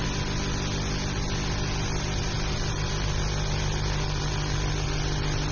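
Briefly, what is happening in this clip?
Steady hum and hiss with a few constant tones, even in level throughout, typical of the background noise on an old film soundtrack.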